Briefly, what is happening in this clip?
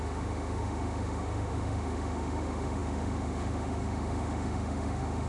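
Bosch Home Professional WAY32742 front-loading washing machine in a high-speed spin with an unbalanced load of two bath rugs, running steadily with a strong low drone.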